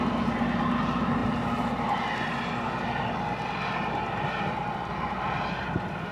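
Loram rail grinder train at work, its grinding wheels and motors on the rail making a steady roaring whine that slowly fades. A short click sounds about six seconds in.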